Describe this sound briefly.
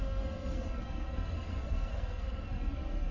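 Semi truck's diesel engine running steadily with a low rumble.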